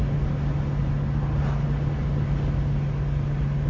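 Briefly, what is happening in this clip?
Engine and tyre noise of a car cruising at steady speed, heard from inside the cabin: a constant low hum over an even road rush.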